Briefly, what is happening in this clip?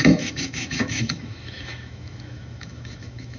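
A hand brayer being rolled through printing ink on an inking plate: a rubbing sound made of a rapid run of small clicks.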